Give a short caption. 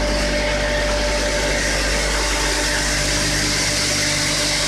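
JLMF-V800 wood sawdust machine running together with its blower fan: a loud, steady machine drone with several constant hums over an even rushing noise.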